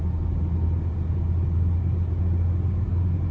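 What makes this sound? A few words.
car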